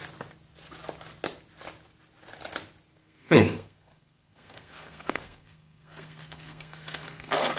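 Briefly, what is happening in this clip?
A package being worked open by hand: bursts of rustling and scraping.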